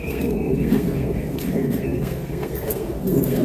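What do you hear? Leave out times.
Footsteps and rustling of someone walking an earth path through woodland, over a steady low rumble, with faint birdsong chirping above.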